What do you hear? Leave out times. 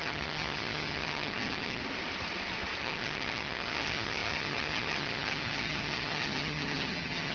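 Heavy thunderstorm rain pouring down as a loud, steady hiss.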